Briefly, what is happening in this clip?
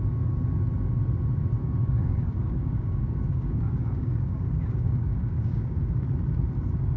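Steady low rumble in the cabin of a Boeing 737 MAX 8 rolling on the ground, from its CFM LEAP-1B engines and the wheels on the pavement, with a faint steady whine above it.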